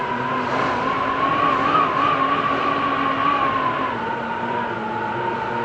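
Strong gusty wind howling with a high whistle that rises in pitch and grows louder as a gust builds about two seconds in, then sinks back after about four seconds, over a steady rushing noise.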